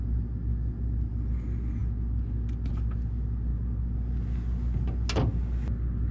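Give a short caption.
Small clicks of hands working a thin wire and a crimp connector.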